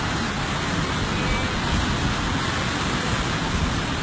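Typhoon floodwater rushing past in a fast, churning torrent: a steady, loud rushing noise of water.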